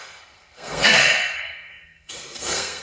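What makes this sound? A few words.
breathing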